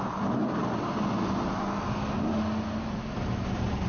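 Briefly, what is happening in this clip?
A car's engine running as the car drives through a parking garage.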